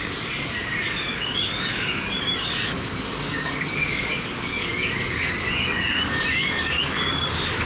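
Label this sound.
birds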